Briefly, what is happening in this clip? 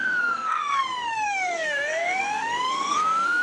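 Ambulance sirens.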